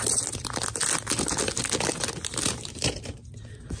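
Foil Magic: The Gathering booster pack wrapper being torn open and crinkled in the hands, a dense crackle of many short sharp crinkles. About three seconds in it dies down to a few faint ticks as the cards are handled.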